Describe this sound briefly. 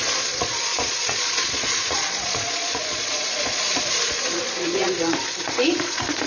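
Chopped shallots sizzling as they fry in oil in a stainless steel pot, stirred with a wooden spoon that scrapes and taps against the pot.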